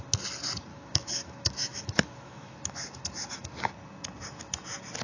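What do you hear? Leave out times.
Pen writing.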